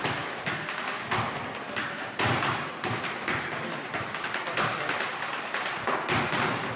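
Indistinct voices in a noisy room with frequent irregular knocks and thumps; the loudest knock comes between 1.5 and 2.5 seconds in.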